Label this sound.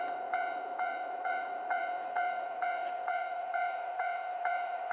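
crossing bell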